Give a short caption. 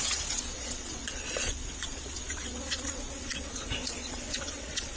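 Grilled freshwater mussel shells being pried open and handled with a small utensil: scattered light clicks and scrapes at an irregular pace.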